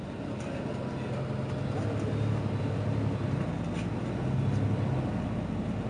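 Mercedes-Benz Citaro C2 city bus engine running with a low steady drone that grows louder about half a second in, stays strong, and eases briefly near the end.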